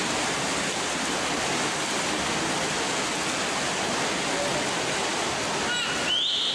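Swimmers splashing through a freestyle race in an indoor pool hall: a steady, loud rush of water noise. About five and a half seconds in come a few short high chirps, then a high, steady whistling tone that holds for about a second and a half.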